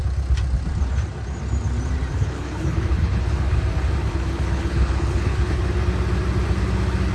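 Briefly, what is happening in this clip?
Diesel dump truck engine revving up and holding high revs to drive the hydraulic hoist as the tipper bed rises.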